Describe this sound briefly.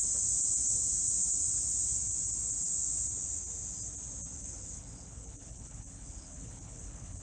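A high-pitched insect trill.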